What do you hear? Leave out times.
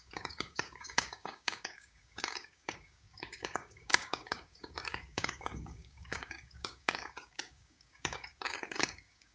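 Stray tabby cat chewing small pieces of cooked veal: an irregular run of quick clicks and smacks.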